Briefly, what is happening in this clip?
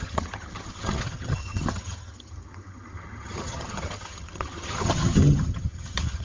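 Footsteps pushing through dry leaves and brush.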